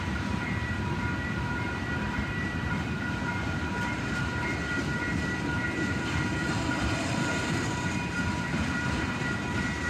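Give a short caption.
Long freight train's cars rolling steadily past at a grade crossing, wheels rumbling and clacking over the rails, with steady high-pitched tones over the rumble.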